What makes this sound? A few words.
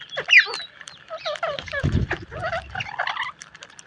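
parakeet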